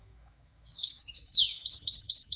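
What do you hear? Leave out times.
Munia (emprit) singing: rapid, high-pitched chirps and buzzy trills in three bouts separated by short pauses.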